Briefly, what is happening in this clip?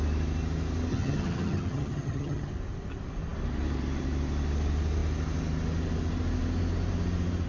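Truck engine pulling up through the gears, heard from the cab.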